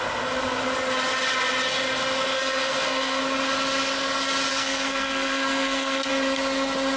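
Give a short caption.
Siemens Desiro diesel railcar running past.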